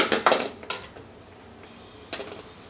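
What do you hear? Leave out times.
Metal spoon clattering and scraping against a metal frying pan while stirring chicken curry.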